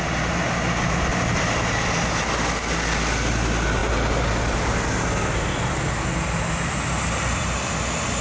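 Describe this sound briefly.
Diesel buses and a truck driving past one after another, their engines getting louder as they come close.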